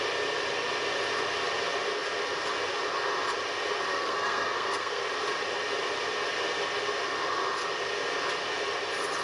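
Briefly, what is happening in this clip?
Nilfisk GM80 canister vacuum cleaner running with a steady roar and high motor whine, its dust bag full.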